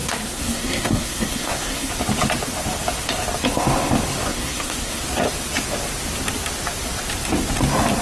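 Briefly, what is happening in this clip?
Irregular small clicks and taps, with faint rustling of paper: 120 roll film's backing paper being threaded onto the take-up spool of an Agfa Billy Clack folding camera and wound on by its knob.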